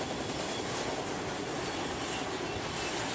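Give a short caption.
Freight train of enclosed autorack cars rolling past close by: a loud, steady rumble of steel wheels on the rails.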